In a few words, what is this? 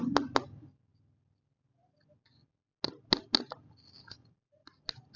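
candy wrapper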